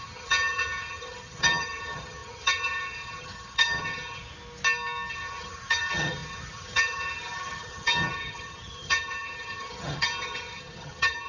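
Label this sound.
locomotive bell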